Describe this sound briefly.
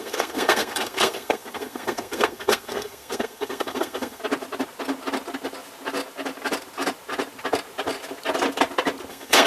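Aviation snips cutting lengthwise along a thin sheet-metal duct pipe: a rapid, irregular run of crunching snips with a light metallic ring.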